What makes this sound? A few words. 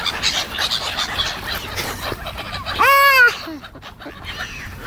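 gull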